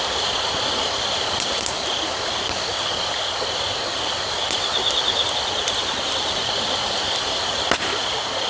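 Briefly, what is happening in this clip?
Wood fire crackling, with irregular sharp pops.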